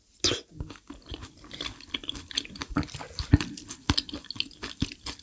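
Close-miked wet chewing of a mouthful of chewy noodles in spicy mapo tofu sauce: a dense run of small sharp mouth smacks and clicks, starting just as the bite goes in.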